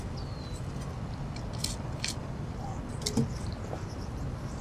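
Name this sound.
clicks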